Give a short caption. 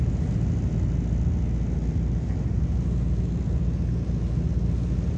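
MAZ-226.069 bus running on the road, heard inside the cabin: a steady low engine and road drone whose engine note shifts in pitch a few times as the speed changes.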